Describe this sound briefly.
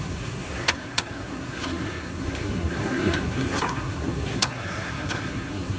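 A payphone's rotary dial being dialled.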